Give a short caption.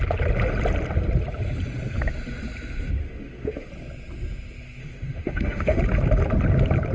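Scuba diver breathing underwater through a regulator.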